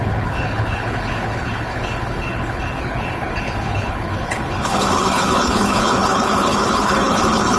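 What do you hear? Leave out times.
Freight or passenger locomotive horn sounding two long steady blasts over the rumble of a passing train.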